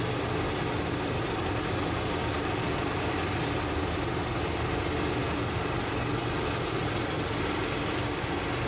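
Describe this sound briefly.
Several jackhammers hammering at once in a continuous loud din.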